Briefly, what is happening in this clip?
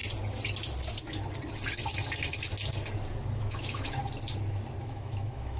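Tap water running into a steel bowl of soaked chickpeas and splashing as fingers swish them about to rinse them, the splashing coming and going in several spells.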